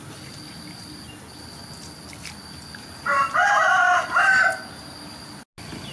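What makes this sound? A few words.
rooster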